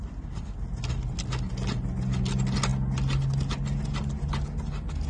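Small irregular clicks and ticks as the antenna cable's threaded coax connector is turned by hand onto the antenna jack of a Cobra 29 LTD Classic CB radio, over a steady low hum.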